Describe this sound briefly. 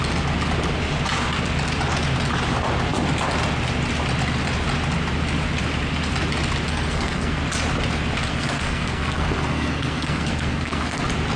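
Model railroad freight cars rolling past on the track: a steady patter of many small wheels clicking over rail joints, over a low steady hum.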